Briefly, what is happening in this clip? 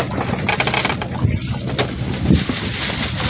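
A motor hums steadily and low under wind noise and water, with a few dull knocks.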